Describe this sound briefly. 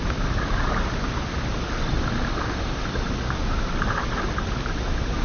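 Water sloshing and lapping around a kayak as it is paddled, with small splashes, over a low wind rumble.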